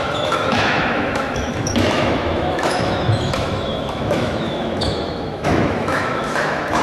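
Crossminton rally on an indoor hardwood court: rackets striking the speeder and sneakers squeaking and thudding on the floor, many sharp hits and short high squeaks echoing in the large sports hall.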